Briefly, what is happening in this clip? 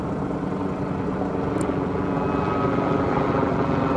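Brantly B-2B helicopter in flight: its Lycoming four-cylinder piston engine and rotor running steadily.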